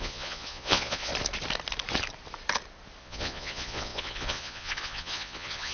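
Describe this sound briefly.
Rustling and crinkling of a nylon bag being rummaged through, with scattered clicks and knocks as plastic containers are taken out and set down.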